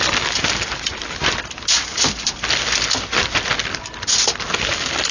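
Plastic zip-top bag crinkling and rustling as chicken drumsticks are tossed inside it to coat them in cornstarch. It is an irregular run of crackles, with a few sharper ones about two seconds in and again near four and a half seconds.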